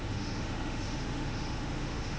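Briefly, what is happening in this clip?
Outdoor street noise with a vehicle-traffic rumble, in three stretches.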